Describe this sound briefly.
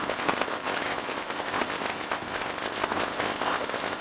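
Pouring rain falling steadily, a dense patter of drops on a wet wooden deck.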